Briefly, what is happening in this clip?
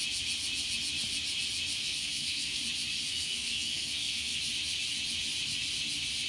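Cicadas buzzing in a summer chorus.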